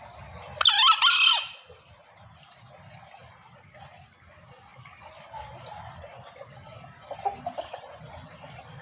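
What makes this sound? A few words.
junglefowl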